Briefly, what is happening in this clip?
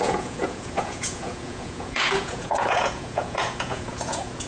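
Irregular light clicks, taps and rustling from test leads and connectors being handled and hooked up to a frequency counter.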